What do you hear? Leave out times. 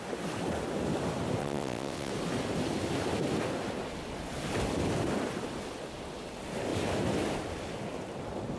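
Ocean surf.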